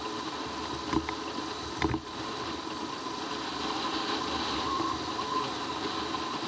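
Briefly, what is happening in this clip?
Royal Enfield Himalayan's single-cylinder engine running steadily while the bike is ridden along a dirt road, with a few sharp knocks from bumps along the way.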